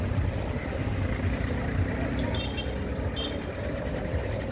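Steady low rumble of vehicle engines and road traffic, with two short high-pitched sounds a little past the middle.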